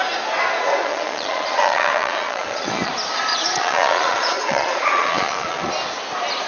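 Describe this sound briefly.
Dogs barking and yipping now and then over continuous crowd chatter.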